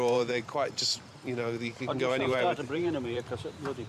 Walking Holme Pigeons
An old boy letting off homeing pigeons from a basket at the back of his car.